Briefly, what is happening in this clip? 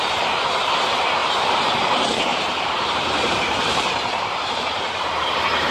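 Express train behind a WAP4 electric locomotive passing at speed.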